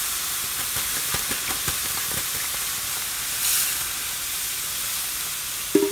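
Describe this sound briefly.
Steam hissing and sizzling off red-hot copper and firebricks, a steady hiss that comes on suddenly and slowly fades away.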